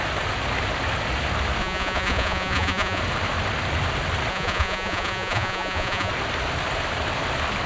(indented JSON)
{
  "title": "Borbeck - Mitte, Essen, Deutschland - essen, schloß borbeck, lake with fountains",
  "date": "2014-04-16 15:20:00",
  "description": "Auf einer Veranda am Teich des Schloß Borbeck. Der Klang von drei Wasserfontänen und einem kleinen Seezufluß. Im Hintergrund Verkehrsgeräusche von der Schloßstraße.\nAt the small lake of Schloß Borbeck. The sound of three water fountains and a small stream running into the lake. In the distance traffic from the Schloßstreet.\nProjekt - Stadtklang//: Hörorte - topographic field recordings and social ambiences",
  "latitude": "51.47",
  "longitude": "6.94",
  "altitude": "71",
  "timezone": "Europe/Berlin"
}